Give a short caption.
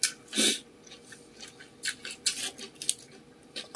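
Close-up mouth sounds of a person eating fried rice vermicelli noodles with raw lettuce: chewing and slurping, with many short, irregular wet smacks and clicks.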